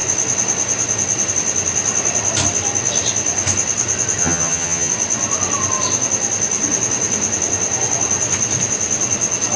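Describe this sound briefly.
A cricket trilling steadily in fast, even pulses. There are a few soft scrapes and clicks of a spatula spreading cream on a cake plate.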